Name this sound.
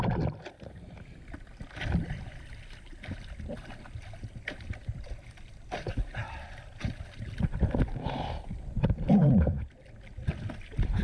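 water splashing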